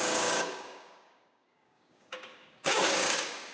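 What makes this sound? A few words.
power wrench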